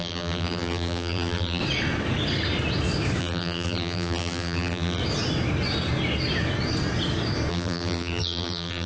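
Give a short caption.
Many short, high bird chirps over a steady background noise.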